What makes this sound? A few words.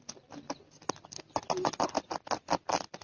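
rat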